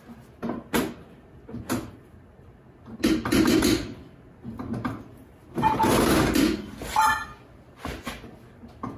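Short clanks, knocks and rattles of metal parts and hand tools as the seat is worked loose from the go-kart's steel frame. A few single clicks come first, then denser clatters, the loudest just past the middle.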